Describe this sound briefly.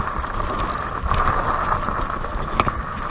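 Rad Power RadRover fat-tire electric bike ridden over a rough dirt trail: tyre rumble and wind on the microphone under a steady high whine.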